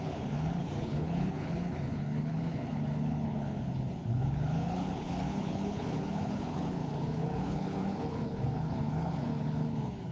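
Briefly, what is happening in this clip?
Off-road 4x4's engine running and revving up and down again and again.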